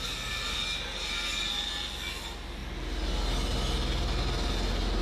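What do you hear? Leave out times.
Angle grinder grinding the edge of a cast-iron grating cover.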